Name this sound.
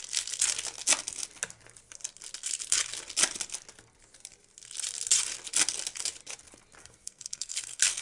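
card pack wrapper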